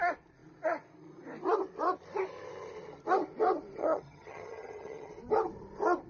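Kangal shepherd dogs barking, about ten barks in short runs of two or three, with a lower drawn-out sound between the barks.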